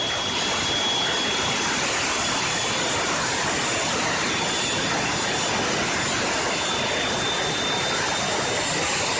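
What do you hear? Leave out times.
Boeing 727's Pratt & Whitney JT8D turbofan running on the ground: a loud, steady rush of jet noise with a high turbine whine.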